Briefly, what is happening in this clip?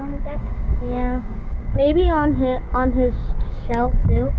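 A high-pitched voice talking in short phrases, words unclear, over a steady low hum.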